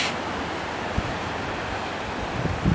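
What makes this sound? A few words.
bird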